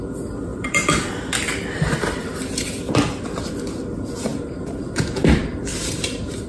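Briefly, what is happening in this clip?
Kitchen utensils handled at a mixing bowl: a measuring spoon and small containers tapping and clinking against the bowl and countertop, about five short sharp knocks spread out, the last two loudest.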